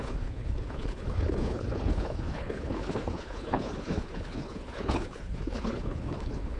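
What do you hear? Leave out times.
Mountain bike descending loose, rocky singletrack at speed: heavy wind rumble on the microphone over tyre noise on dirt, with occasional sharp knocks as the bike hits rocks.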